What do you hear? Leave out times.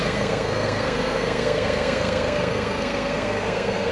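ADAC Eurocopter rescue helicopter flying low overhead.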